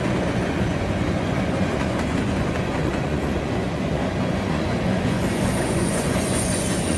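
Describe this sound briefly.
Covered hopper cars of a long freight train rolling past on a curve: a steady rumble of steel wheels on rail, with thin high wheel squeal coming and going as the flanges grind through the curve.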